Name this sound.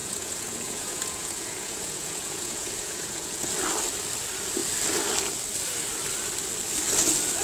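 spatula stirring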